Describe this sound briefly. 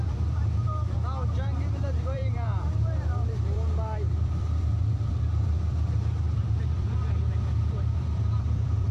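A motorboat's engine running steadily with a low drone, heard from on board the moving boat.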